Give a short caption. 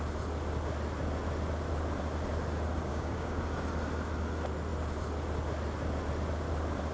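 Steady rush of wind and road noise over a low, even drone from a motorcycle riding at road speed.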